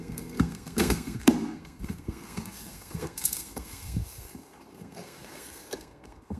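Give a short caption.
A large cardboard appliance box being handled and opened: irregular knocks, bumps and scrapes of cardboard.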